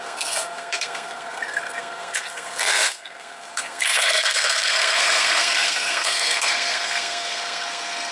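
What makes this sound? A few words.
steam wand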